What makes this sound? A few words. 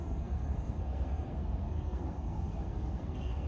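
outdoor ambience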